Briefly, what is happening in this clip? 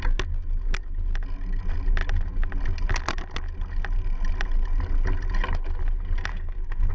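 Mountain bike ridden over rough dirt, heard from a GoPro mounted on its frame.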